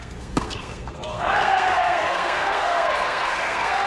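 Two sharp knocks of the tennis ball in the first second, then a loud crowd cheering with shouts from about one and a half seconds in, as the point ends.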